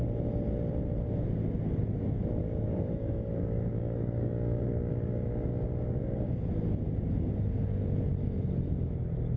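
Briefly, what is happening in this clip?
Motorcycle engine running on the road under steady throttle.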